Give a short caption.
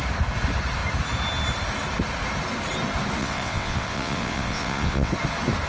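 Diesel engine of a SANY SY215C amphibious excavator running steadily as its boom works, a mechanical drone with irregular low rumbling.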